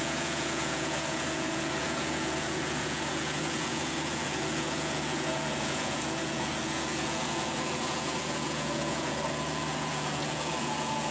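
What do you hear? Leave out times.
Kubota L5018 tractor's diesel engine running at a steady speed under load while driving a Maschio rotary tiller through flooded paddy mud.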